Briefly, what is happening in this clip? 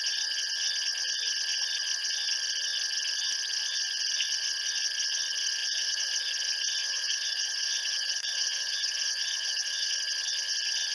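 Steady, high-pitched night chorus of insects, several layered shrill tones going on without a break.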